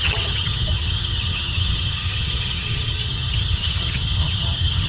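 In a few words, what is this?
fish splash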